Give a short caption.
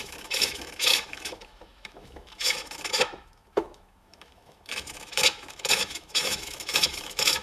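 Hand-forged turning tool cutting a jacaranda bowl on a spring pole lathe.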